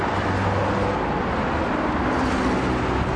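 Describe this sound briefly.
Continuous road traffic noise.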